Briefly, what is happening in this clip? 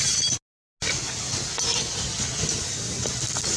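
Slices of meat frying in oil in a steel wok, a steady sizzle with sharp pops and crackles.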